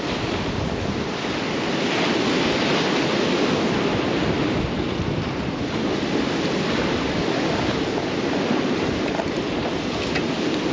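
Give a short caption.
Choppy surf breaking and washing against a granite rock groin, a steady rush of waves with wind buffeting the microphone.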